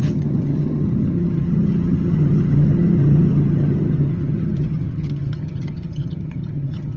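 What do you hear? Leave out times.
Cats crunching dry kibble close up, a scatter of small crisp clicks.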